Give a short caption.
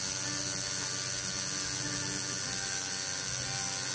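Home-rebuilt coil tattoo machine buzzing steadily as it drives a single needle into skin, lining small script lettering.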